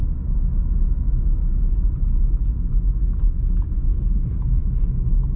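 Inside the cabin of a 2018 Skoda Octavia with a 1.4-litre engine, driving on the road in sport mode: a steady low rumble of engine and road noise.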